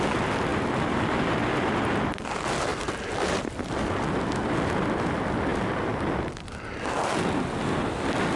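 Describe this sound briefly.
A person blowing long, steady breaths into a smouldering bundle of dry grass that holds a chaga ember, coaxing it toward flame.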